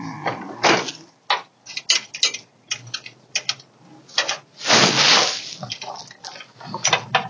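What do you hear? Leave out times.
Irregular metal clicks and clanks from a wrench working on a stuck header bolt.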